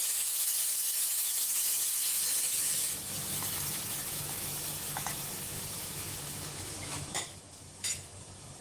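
Ground pork with garlic and onion sizzling in a frying pan as palabok sauce mix is added and stirred in. The sizzle is loud for about three seconds, then settles to a quieter frying hiss, with two sharp knocks of a spoon against the pan near the end.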